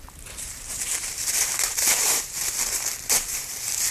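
Plastic wrapping crinkling and rustling as it is pulled off a guide scope by hand, irregular, with a couple of sharper crackles.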